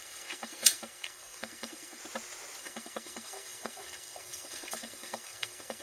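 Scattered light clicks and taps at an irregular pace, with one sharper, louder click about half a second in.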